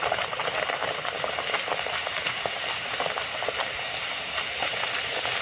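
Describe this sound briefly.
Spinach puri deep-frying in hot oil in an aluminium kadhai: a steady sizzle with fine crackling throughout, as the puri puffs up.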